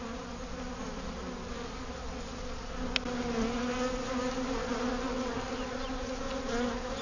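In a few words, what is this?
bee swarm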